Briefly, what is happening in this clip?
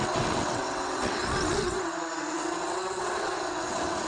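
Racing quadcopter's four Cobra 2204 1960kv brushless motors spinning 6x4.5 Thug props on 3S, driven by DAL RC 12A ESCs being stress-tested on the larger props.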